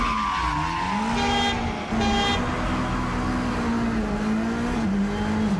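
Red Subaru WRX sedan's engine running hard, its pitch rising and dipping with throttle and gear changes. A siren sinks in pitch over the first couple of seconds, and a car horn blasts twice in short honks about one and a half and two and a quarter seconds in.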